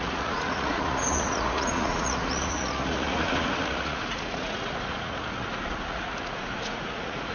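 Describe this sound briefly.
City street traffic.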